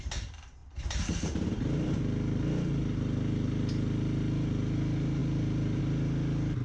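Honda dirt bike engine being started: a few knocks, then it catches about a second in and runs at a steady idle.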